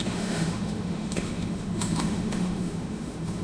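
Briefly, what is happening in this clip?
A small child chewing and crunching small crackers, with scattered soft crunches and clicks, over a steady low hum.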